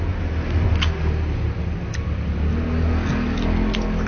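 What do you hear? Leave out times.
Close-up eating sounds of a person biting and chewing rambutan fruit, with small wet mouth clicks.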